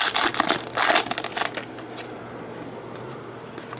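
Foil wrapper of a baseball card pack crinkling as it is torn open by hand, loudest in the first second and dying away after about a second and a half. Faint handling of the cards follows.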